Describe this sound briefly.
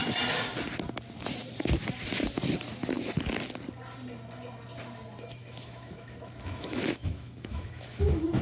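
A child's voice making wordless play-fight noises, among scattered sharp knocks, thumps and rubbing from plush toys and a hand-held phone being handled on a leather sofa.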